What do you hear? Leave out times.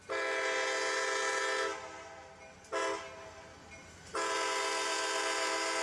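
Locomotive air horn sounding three blasts: long, short, long. Each blast is a chord of several steady tones and fades briefly after it cuts off.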